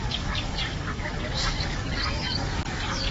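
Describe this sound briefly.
Wild birds calling outdoors: rapid runs of repeated high chirps and short whistled notes keep coming throughout, over a steady low background rumble.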